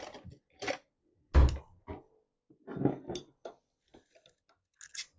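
Glassware and dishes handled on a stone countertop: a string of clinks and knocks, the loudest a heavy thump about one and a half seconds in.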